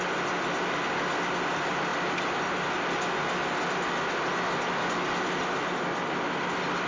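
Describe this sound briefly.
Old Meadows circular sawmill running with a steady engine drone and blade hum.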